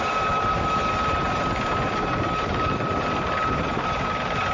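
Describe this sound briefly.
Helicopter flying nearby: loud, steady rotor and engine noise with a constant high whine running through it.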